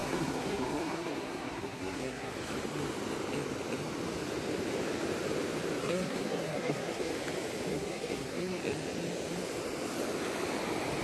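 Waves breaking and washing up a pebble and shell beach: a steady rush of surf.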